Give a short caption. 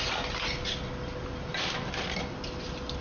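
Dry split wooden kindling sticks being laid by hand onto scrunched newspaper in a wood-burning stove's firebox, knocking against each other and the metal grate in scattered light clacks.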